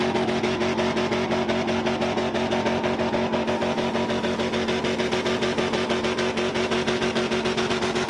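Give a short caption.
LSX V8 pickup doing a burnout: the engine is held at high, steady revs while the rear tyres spin in clouds of smoke.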